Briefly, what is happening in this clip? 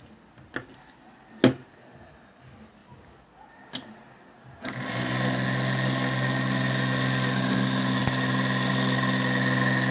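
A few sharp clicks.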